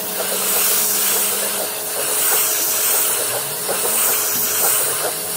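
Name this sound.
spray gun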